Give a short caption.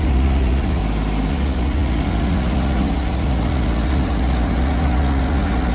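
Rural King RK25 compact tractor's engine running steadily. Its speed shifts up and down a few times as the tractor drives up and works the loader to pick up quick-attach pallet forks.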